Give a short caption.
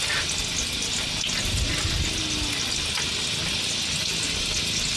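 Egg-dipped eggplant frying in a wok over a wood fire: a steady sizzle with occasional sharp crackles.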